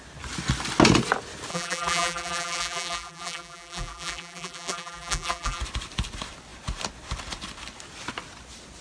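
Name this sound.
paper crinkling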